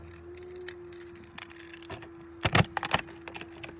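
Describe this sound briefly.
A ring of keys jangling and clinking as it is handled and a key is put into a small door lock.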